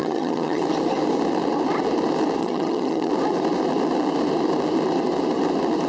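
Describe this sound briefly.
Steady cabin noise inside a Boeing 737-400 climbing after take-off: the even rush of its CFM56 engines and airflow, unchanging throughout.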